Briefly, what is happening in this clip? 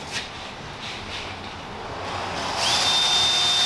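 Cordless drill working on a broken exhaust manifold bolt in a 5.7 Hemi cylinder head. A few faint clicks come first.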